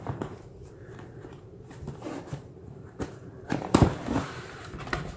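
Cardboard shipping box being opened by hand: scattered crackles, rustles and knocks of the cardboard flaps. The loudest knock comes about four seconds in.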